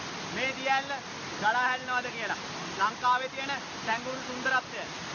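Waterfall cascading over rock steps, a steady rushing sound, with a man talking over it almost throughout.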